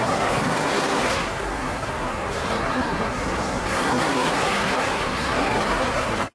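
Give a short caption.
Ocean waves washing onto a shore.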